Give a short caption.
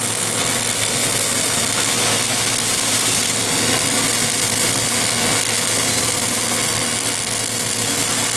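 MIG welding arc on carbon steel pipe, a steady crackling hiss as a bead is run around the pipe-to-flange joint.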